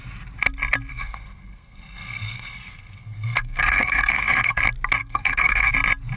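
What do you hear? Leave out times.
Skis sliding and scraping over packed snow, with wind rumbling on the microphone.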